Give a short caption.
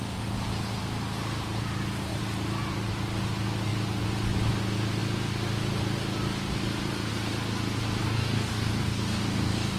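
Miniature-railway locomotive's engine running with a steady hum as the passenger train approaches, growing gradually louder.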